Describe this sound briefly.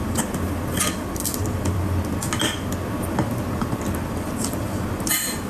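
Cooked crab being eaten by hand.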